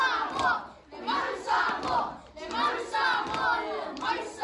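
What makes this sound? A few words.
children chanting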